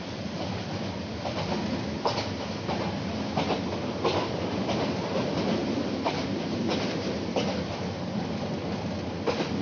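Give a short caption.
Egarosindur Godhuli passenger train running at speed, heard from inside a coach at an open window: a steady rumble and rush, with the wheels clicking irregularly over rail joints.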